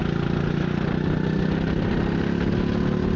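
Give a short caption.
Go-kart engine heard from the driver's seat, running hard at high revs, its pitch dropping and climbing again several times as the kart slows and accelerates around the track.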